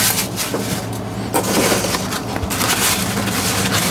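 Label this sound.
paper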